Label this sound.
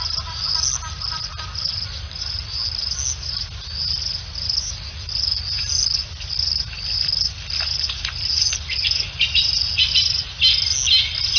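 insects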